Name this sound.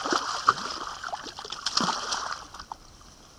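water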